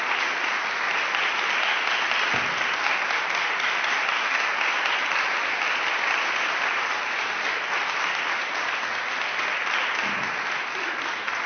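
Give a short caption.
Audience applauding steadily after a string orchestra performance ends.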